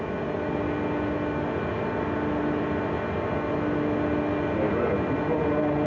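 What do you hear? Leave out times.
Tensile testing machine running with a steady, pitched mechanical hum after a pull test.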